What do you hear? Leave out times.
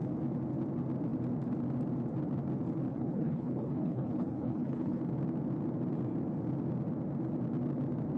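Steady drone of a jet airliner's cabin in flight: engine and airflow noise, deep and even, with a faint steady hum.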